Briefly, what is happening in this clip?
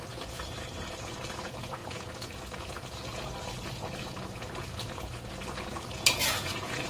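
Metal spatula stirring a thick pork and banana stew in a large metal wok, scraping and knocking against the pan, over a steady low simmering sizzle.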